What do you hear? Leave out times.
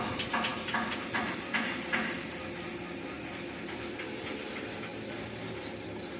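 A machine running steadily, with a constant hum and a rhythmic clatter of evenly spaced ticks.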